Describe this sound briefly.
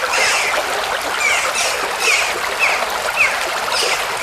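Running stream with birds calling over it: a steady rush of water under many short, quick chirps.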